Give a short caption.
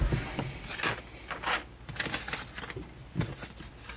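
Scattered light taps, clicks and rustles of hands handling small paper packaging cards and a phone on a desk.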